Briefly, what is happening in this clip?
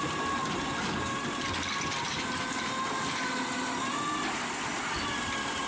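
DaDee Scorpion automated side-loader garbage truck working its hydraulic arm as it sets an emptied cart down and pulls back. The engine runs steadily, with a high, slightly wavering hydraulic whine over it.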